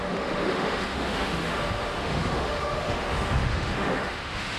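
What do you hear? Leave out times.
Wind rushing over an action camera's microphone as a skier slides down a mogul run, with skis hissing on packed snow.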